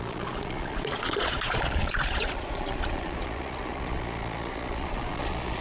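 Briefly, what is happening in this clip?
A hooked crucian carp splashing and thrashing in shallow water at the bank as it is drawn in and grabbed by hand.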